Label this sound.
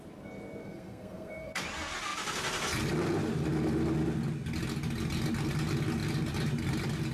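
car engine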